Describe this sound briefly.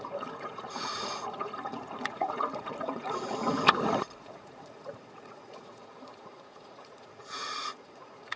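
Scuba regulator breathing heard underwater.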